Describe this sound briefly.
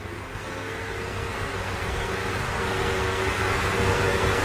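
Electric desk fan running with a steady whir and a low motor hum.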